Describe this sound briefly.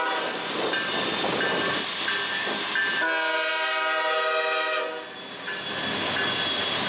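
Nathan K5H five-chime air horn on a GE C44-9W diesel locomotive sounding three blasts.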